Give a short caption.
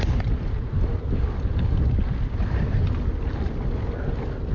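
Wind buffeting a GoPro Hero 8 Black's microphone on a mountain bike riding a dirt forest trail. It is a steady low rushing rumble mixed with the bike rolling over the ground.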